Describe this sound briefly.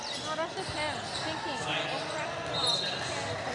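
Volleyball gym ambience: a steady babble of many voices echoing in a large hall.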